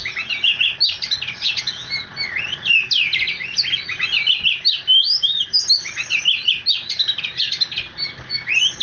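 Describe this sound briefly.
Oriental magpie-robin (kacer) singing nonstop: a fast, unbroken stream of varied whistled notes and quick sweeping phrases.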